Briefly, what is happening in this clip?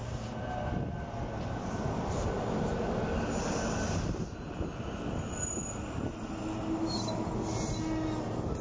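Rotem Silverliner V electric multiple-unit train rolling into the station past the platform.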